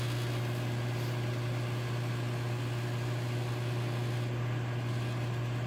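Microwave oven running, a steady low hum with the fan and hiss behind it.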